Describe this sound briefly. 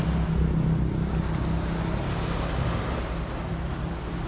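Small waves washing up onto a sandy beach, with wind on the microphone and a low steady hum underneath.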